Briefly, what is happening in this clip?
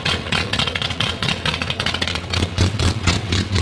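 Freshly installed 1275 cc BMC A-series four-cylinder race engine in an Austin-Healey Bugeye Sprite idling on its first run.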